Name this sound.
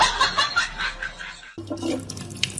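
water tap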